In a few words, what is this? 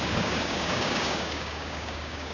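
ocean waves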